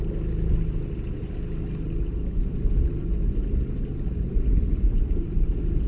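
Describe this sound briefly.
Small outboard motor running steadily at low trolling speed, with wind buffeting the microphone.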